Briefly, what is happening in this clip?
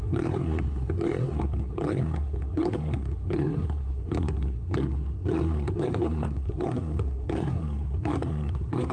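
V-twin engine of a CFMOTO third-generation 850/1000 quad, running through a stainless-steel aftermarket dual exhaust.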